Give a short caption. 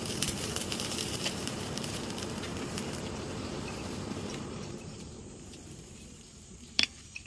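Air blower on a charcoal forge running with a steady rush, fanning the fire.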